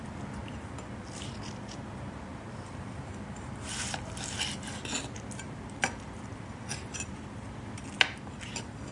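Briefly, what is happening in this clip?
A large knife slicing through a seared ribeye steak on a wooden cutting board: irregular short scrapes and sharp clicks as the blade cuts through and meets the board, over a steady low background noise.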